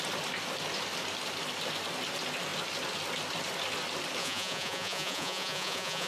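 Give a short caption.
Steady rain-like hiss with scattered faint crackles.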